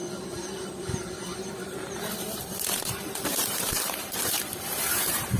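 A fish being played on a spinning rod and reel. Irregular sharp clicks and crackles start about three seconds in, and the hooked fish splashes at the water's surface near the end.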